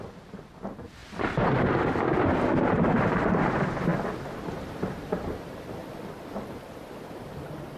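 A thunderclap rolls in about one and a half seconds in, rumbles loudly for a couple of seconds and fades away, leaving steady rain falling.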